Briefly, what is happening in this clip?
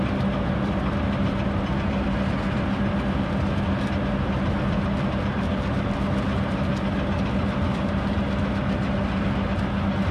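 Gregoire 106 self-propelled grape harvester running steadily while harvesting along a vine row: its engine and picking machinery give a continuous low hum with noise spread above it.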